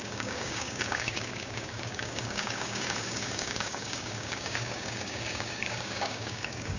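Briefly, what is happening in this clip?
Sea bass portions frying in hot oil in a pan on a gas hob.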